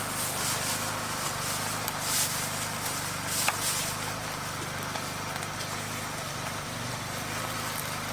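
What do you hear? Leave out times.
Beaten eggs sizzling on a flat-top griddle over a steady low machine hum.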